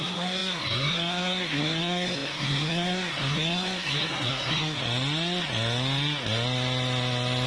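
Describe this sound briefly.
Husqvarna 395 XP two-stroke chainsaw cutting into a trembesi trunk at high revs, its engine pitch dipping and recovering over and over as the chain bites into the wood.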